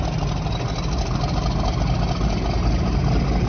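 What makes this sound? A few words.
train coaches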